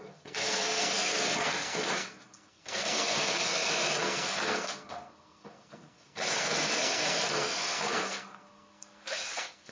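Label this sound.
drill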